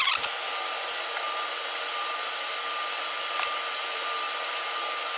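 Steady hiss with a faint thin high tone throughout. About a third of half a second in, one short, loud scrape as small pliers crimp a pin onto a wire, with a faint click later.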